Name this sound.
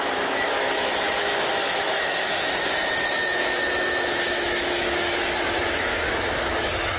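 jet engine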